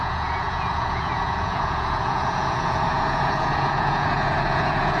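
Large John Deere farm tractor's diesel engine running steadily as it pulls a planter across a field, growing slightly louder toward the end.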